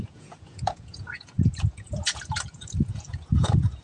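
Hands splashing and sloshing in a basin of water while gutting and washing rabbitfish, with irregular drips and small splashes and a few heavier splashes about one and a half seconds in and again near the end.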